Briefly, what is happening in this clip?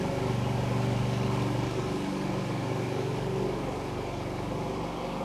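Predator 9500 inverter generator engine running at a steady speed.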